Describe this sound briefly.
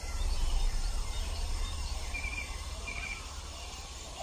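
Forest ambience.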